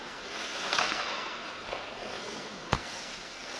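Ice hockey play in an echoing indoor rink: skates scraping on the ice, with one sharp crack about two and a half seconds in from a hit in the play.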